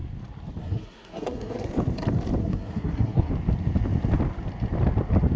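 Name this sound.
wind noise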